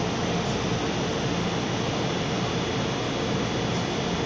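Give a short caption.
A Taiwan Railways EMU500-series electric train standing at a platform, its equipment running with a steady hum and whine over a constant rush of noise.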